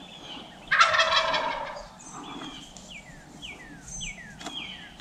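A wild turkey gobbles once at close range, about half a second in: a loud, rapid, rattling call lasting about a second.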